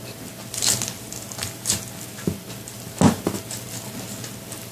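Grilled chicken being torn apart by hand and eaten, heard as a few short, sharp wet smacks and tearing sounds. The loudest comes a little past the middle.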